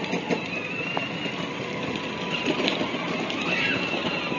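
Battery-powered ride-on toy jeep driving, its small electric motors running and its plastic wheels rattling over paving blocks.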